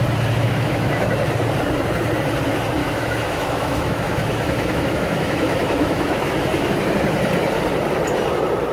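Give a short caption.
Metra commuter train of bi-level gallery cars rolling past on the tracks.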